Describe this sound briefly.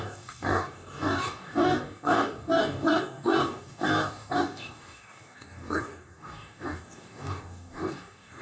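Domestic pig grunting.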